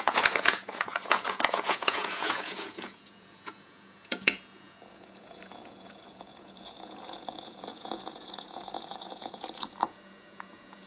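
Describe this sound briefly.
Whole spices dropped into a porcelain teapot, a string of separate clinks and knocks.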